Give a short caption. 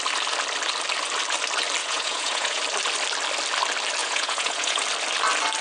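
Duck curry sizzling and crackling in a pot on the stove as its sauce cooks down and dries out.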